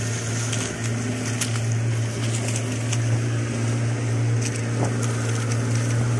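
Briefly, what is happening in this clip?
Motor of a small outrigger fishing boat running steadily under way, with water rushing and splashing along the hull and outrigger floats.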